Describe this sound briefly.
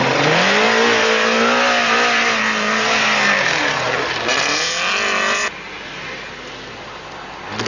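Rally car engine revving hard as it goes by close, its pitch rising, holding and falling under a loud hiss.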